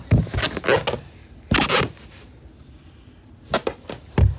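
About half a dozen short rustles and scrapes of clothing and of a phone being handled close to its microphone, with quiet gaps between them. The loudest comes about a second in.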